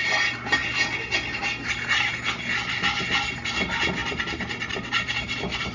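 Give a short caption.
A wet dishwasher tablet scrubbed rapidly back and forth against the glass door of a front-loading washing machine, scraping off hard-water stains: a continuous run of quick scratchy rubbing strokes.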